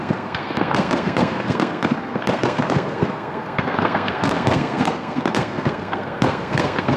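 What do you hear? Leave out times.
Aerial firework shells bursting in a dense finale barrage.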